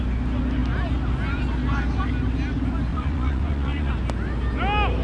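Open-air ambience of a park cricket field: a steady low rumble of street traffic, with a low hum through the first half and faint, scattered distant voices. About four and a half seconds in, one short call from a player rises and falls in pitch.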